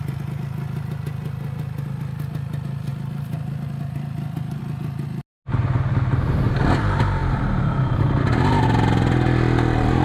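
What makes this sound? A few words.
motorcycle engine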